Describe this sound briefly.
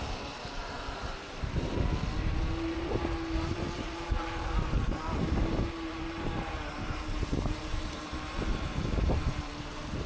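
Wind buffeting the microphone of a camera moving along with an electric unicycle ride, in uneven gusts.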